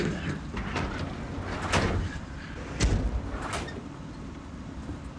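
A van's doors and body clunking as people climb in: several knocks, the loudest a heavy door slam about two and a half seconds in. After that a steady low engine hum.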